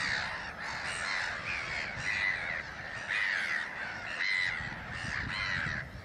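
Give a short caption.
A flock of gulls calling together.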